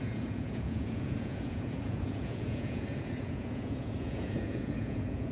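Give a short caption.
Double-stack intermodal well cars rolling past at track speed: a steady, unbroken rumble of steel wheels on rail.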